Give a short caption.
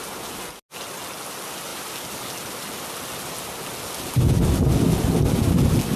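Heavy rain falling steadily.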